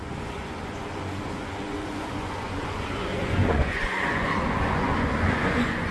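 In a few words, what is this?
traffic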